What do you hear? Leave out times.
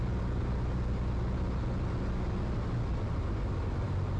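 Single-engine light aircraft's piston engine and propeller running steadily in flight, heard inside the cabin as a loud drone with rushing wind noise.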